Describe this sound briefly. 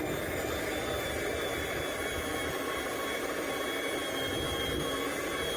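Electric hand mixer running steadily with a high motor whine, its double beaters churning flour and cocoa powder into a thick chocolate brownie batter in a glass bowl.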